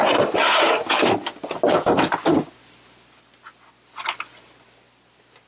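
Cardboard box being opened and a picture frame slid out of it: dense rustling and scraping of cardboard for nearly three seconds, then two faint knocks as the frame is handled.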